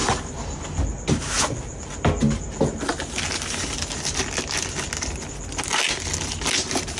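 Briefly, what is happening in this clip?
Packaging being handled during an unboxing: wrapping crinkling and rustling in irregular bursts, with short tearing sounds.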